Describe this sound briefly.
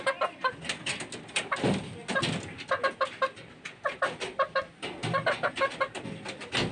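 Chicken clucking.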